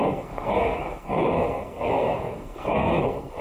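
A person breathing hard in a steady rhythm of breaths in and out, each stronger breath followed by a weaker one: winded from struggling with a snowmobile stuck in deep powder.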